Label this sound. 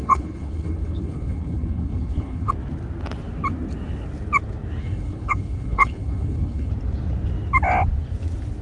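meerkat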